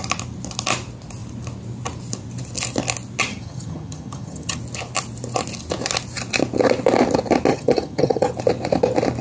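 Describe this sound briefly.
A small dog gnawing at the cap of a plastic protein-shake bottle: teeth clicking and scraping on hard plastic.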